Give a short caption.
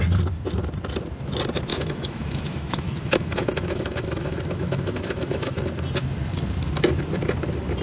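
Socket wrench on a 14 mm socket and extension loosening car seat mounting bolts: a run of irregular metallic clicks and clinks as the ratchet and socket work the bolts.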